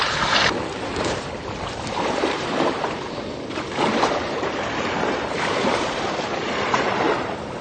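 Surf breaking and washing up a sandy beach in repeated swells every second or two, with some wind on the microphone.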